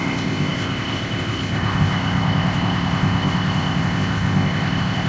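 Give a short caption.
A steady engine drone under a hiss of spray from the fire hoses' water jets.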